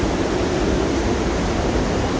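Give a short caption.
New York City subway train of R62A cars pulling out of the station.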